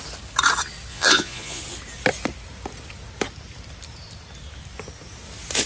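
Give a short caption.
Metal spoon scraping and clinking against a metal cooking pot and a wooden bowl while stew is served.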